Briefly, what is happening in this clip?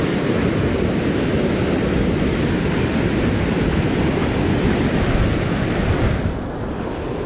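Surf washing in over the sand, mixed with wind buffeting the microphone: a dense, steady rush of noise.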